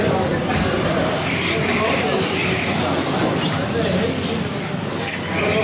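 Several 1/12-scale electric RC racing cars running laps on a carpet track, their motors whining in repeated rising and falling glides as they accelerate down the straights and slow for the corners.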